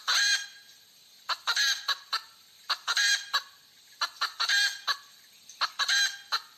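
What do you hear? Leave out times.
Domestic hen cackling.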